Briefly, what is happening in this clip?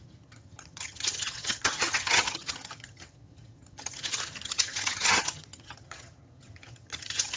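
Trading card packaging being torn open and crinkled.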